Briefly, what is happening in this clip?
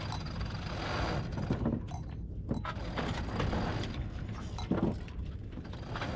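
A sailboat's foresail flogging in strong wind.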